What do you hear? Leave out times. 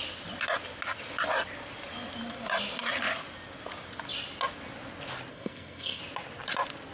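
Metal spoon stirring squid and vegetables in a metal pan: irregular sharp clicks and scrapes of the spoon against the pan, over the food sizzling.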